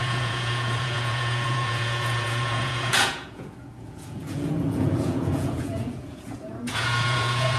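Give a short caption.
Electric chain hoist motor running with a steady hum and whine as it lifts a crucible out of a furnace.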